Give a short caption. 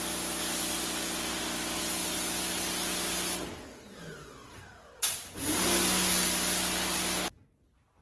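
Pressure washer running steadily, its pump motor humming under the hiss of the water jet on the soaked rug.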